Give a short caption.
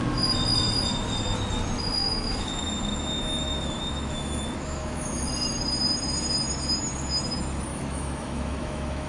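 Onboard sound of a 1992 TMC RTS-06 transit bus under way: its Detroit Diesel 6V92TA two-stroke V6 and Allison V731 automatic transmission running with a steady, pulsing rumble. High-pitched squealing tones come and go through the first two thirds.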